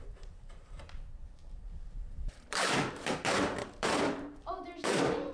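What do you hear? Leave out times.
Clicks and knocks of a hand wrench tightening a bolt and nut on a steel basketball pole bracket, over a steady low rumble.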